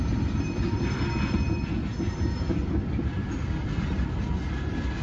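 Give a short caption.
A cut of railroad tank cars rolling slowly through a curve and crossing: steel wheel flanges squeal in short high tones and the wheels clatter over rail joints. Underneath runs the steady low rumble of a diesel locomotive.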